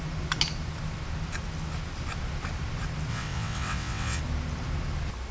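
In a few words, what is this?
carburetor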